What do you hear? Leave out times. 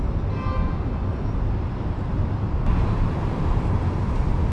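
Downtown street ambience: a steady low rumble of road traffic.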